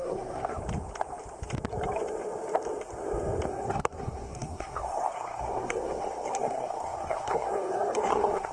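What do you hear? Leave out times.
Muffled underwater noise picked up by a camera held under the sea: shifting, gurgling swells of water sound with irregular low rumbles and faint clicks.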